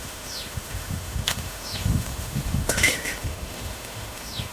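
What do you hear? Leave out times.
Raw chicken pieces sizzling on hot gongura (sorrel leaf) masala in a pan.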